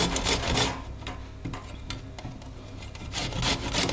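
A carrot being grated by hand on an old flat metal grater, quick rasping strokes several times a second. The strokes pause for about two seconds in the middle and start again near the end.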